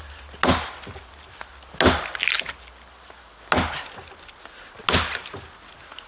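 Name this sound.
axe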